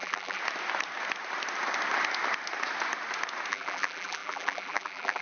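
An audience applauding: many hands clapping at once in a dense, even patter.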